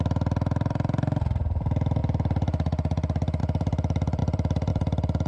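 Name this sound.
motorcycle engine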